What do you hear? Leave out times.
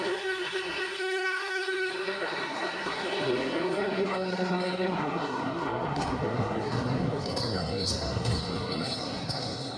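Basketball game in a large reverberant sports hall: ball bounces and high sneaker squeaks on the hardwood court over crowd noise.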